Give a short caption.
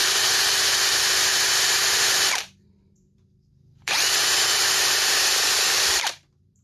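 Electric drill spinning a wire cup brush against an engine's intake valve to scrub off carbon buildup.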